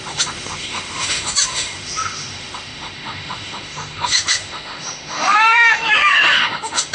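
A long animal call, rising then falling, about five and a half seconds in, among scattered sharp taps and clicks, the sharpest near one and a half seconds in.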